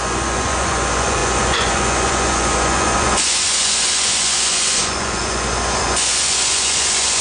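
A CNC machining centre face-milling a light skim across the rocker cover face of a Rover V8 aluminium cylinder head, under a hissing spray of coolant over a steady machine hum. The hiss grows louder for a second or two about halfway through and again near the end.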